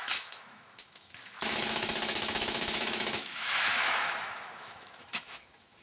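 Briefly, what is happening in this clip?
M16 rifle firing 5.56 mm rounds on full automatic.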